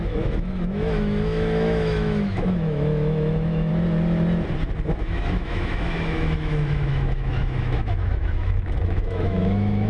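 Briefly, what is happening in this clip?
Car engine heard from inside the cabin, revving hard and dropping back again and again as the car is driven hard through a course, with the engine note sweeping up and down throughout.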